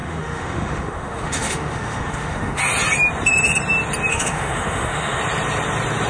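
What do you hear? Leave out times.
Caterpillar D10N dozer's V12 diesel engine running steadily.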